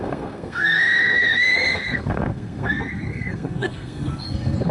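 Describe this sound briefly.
Gull calling.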